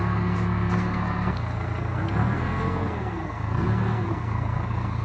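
Case 580K backhoe's diesel engine running steadily. About one and a half seconds in its note shifts, and through the middle there are rising and falling tones as the machine works its loaded bucket.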